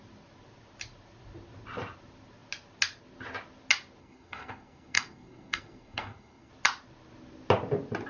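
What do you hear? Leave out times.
Clear 3D-printed UV-resin rings with embedded neodymium magnets clicking together as they are snapped onto one another.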